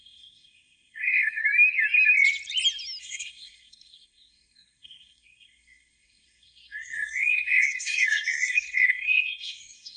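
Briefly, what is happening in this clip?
A songbird singing two long phrases of quick, varied notes.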